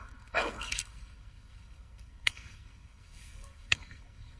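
A dog barks twice in quick succession, then two sharp cracks sound about a second and a half apart.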